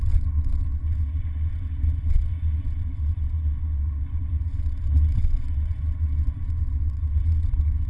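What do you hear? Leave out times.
Car engine and tyre noise heard from inside the cabin while driving on a wet road: a steady low rumble.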